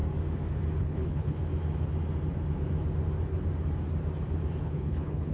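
Steady low machinery hum in a ship dry dock, holding an even pitch with no breaks.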